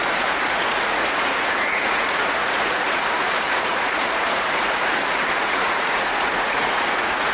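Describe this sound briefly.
Concert-hall audience applauding.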